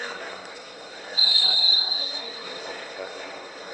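A referee's whistle blows once, a single steady shrill note lasting under a second, about one and a half seconds in, over the steady murmur of the crowd in a large gym.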